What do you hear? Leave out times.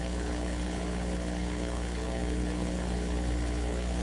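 Steady, low electrical mains hum with a slow, even throb.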